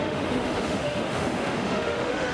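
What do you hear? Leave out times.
Norfolk Southern double-stack intermodal freight train rolling past, with a steady rumble and clatter of wheels over the rail.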